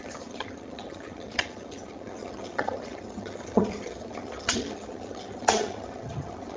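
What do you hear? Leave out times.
STIHL chainsaw's chain brake being tested with the engine off.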